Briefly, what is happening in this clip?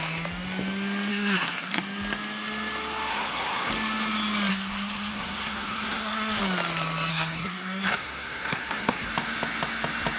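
Electric juicer motor whining steadily while a radish is pushed down the chute into its cutting blade, the pitch sagging several times as the motor takes the load.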